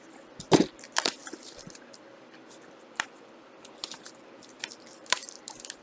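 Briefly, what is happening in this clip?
Trading-card packs and cards being handled: scattered crinkles, crackles and clicks of wrappers and cards.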